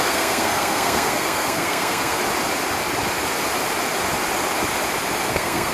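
Surf breaking and washing up onto a sandy beach: a steady rush of waves.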